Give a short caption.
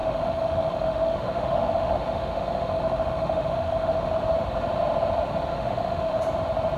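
Steady hiss with a faint constant hum, unchanging, with no distinct events.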